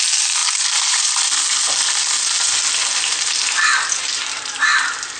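Hot oil tempering of mustard seeds, dried red chillies and curry leaves sizzling as it is poured into a yogurt curry. The sizzle is loudest at first and slowly dies down, with a spoon stirring the tempering in.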